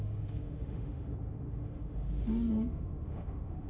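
Low steady rumble of a car heard from inside the cabin, with a brief hummed voice note about two and a half seconds in.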